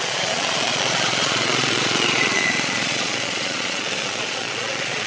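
Steady outdoor background noise, a little louder in the first half, with one brief high squeak a little over two seconds in.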